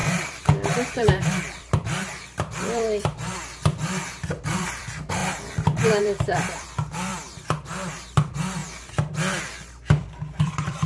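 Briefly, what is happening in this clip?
Handheld stick blender running in a pot of thick chunky sauce.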